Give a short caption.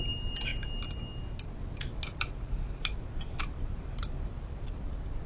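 Chopsticks clicking against a glass bowl and a small pot while noodles are lifted and eaten, about a dozen light scattered clicks.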